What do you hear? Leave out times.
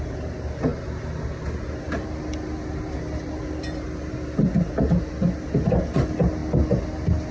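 Hammer blows on old hardwood floorboards nailed to the joists, knocking loose boards that run under the wall. A burst of quick, irregular knocks and clatter comes first.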